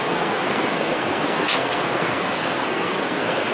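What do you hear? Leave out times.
River water rushing steadily over rocks and a small cascade.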